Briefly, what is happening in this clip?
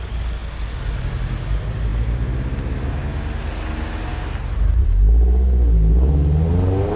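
Subaru WRX STI's turbocharged flat-four engine pulling hard.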